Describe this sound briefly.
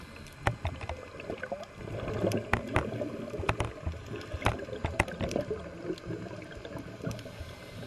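Underwater ambience picked up by a submerged camera: a muffled, uneven low rumble of moving water with many scattered sharp clicks.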